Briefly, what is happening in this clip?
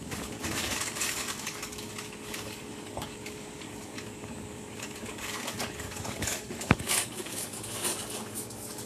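Hairless kittens scuffling and rustling on a fleece mat while they nurse.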